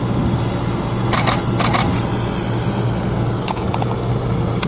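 Single-lens reflex camera shutters firing in short groups of clicks, several times, over a steady low hum.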